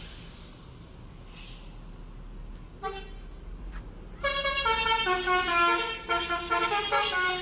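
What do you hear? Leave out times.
Mercedes-Benz 1626 coach pulling out with its diesel running.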